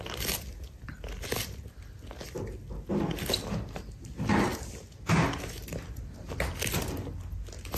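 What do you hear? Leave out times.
Sulcata tortoise biting and crunching through its food: a run of irregular soft crunches.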